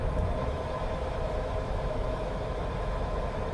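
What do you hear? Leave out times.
Car being driven in the rain: a steady low rumble of engine and tyres on wet road.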